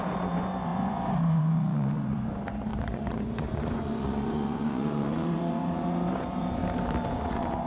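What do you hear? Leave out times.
Car engine running steadily while driving through city traffic, its pitch dipping and rising with throttle and gear changes.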